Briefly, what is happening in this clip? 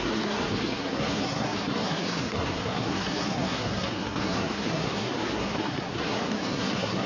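Aerial firework shells bursting in a rapid, dense barrage.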